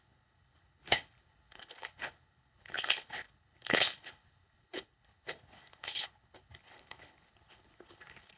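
Glossy slime being stretched, pressed and folded by hand, giving a string of sharp pops and crackles as trapped air bursts out of it. After a quiet start, the loudest pop comes a little under a second in, with smaller crackles continuing.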